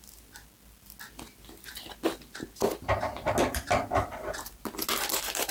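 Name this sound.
plastic packaging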